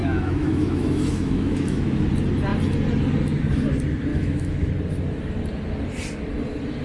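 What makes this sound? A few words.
vehicle engine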